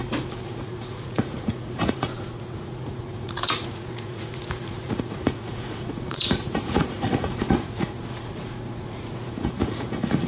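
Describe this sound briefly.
A white-faced capuchin monkey handling a large inflatable ball: light taps and rubbing.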